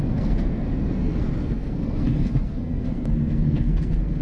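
Steady low rumble of a moving vehicle, engine and tyre noise heard from on board as it drives along a road.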